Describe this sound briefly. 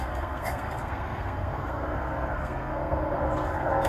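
Steady outdoor background noise.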